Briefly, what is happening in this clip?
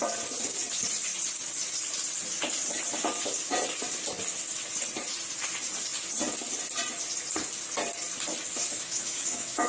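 Small brinjals frying in sesame oil in a steel kadai with a steady sizzle, while a wooden spatula scrapes and knocks against the pan, with occasional short ringing taps on the steel.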